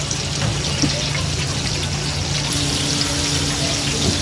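Tteokgalbi (minced short-rib patties) frying on a flat-top griddle, a steady sizzle, with a couple of faint taps of a metal spatula.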